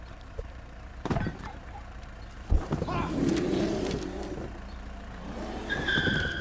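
A mail delivery truck's engine running steadily, with a sharp thump about two and a half seconds in and a brief high squeal near the end.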